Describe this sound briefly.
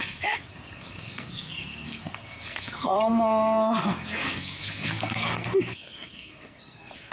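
Small birds chirping over the crackle and rustle of dry fallen leaves as flowers are picked by hand.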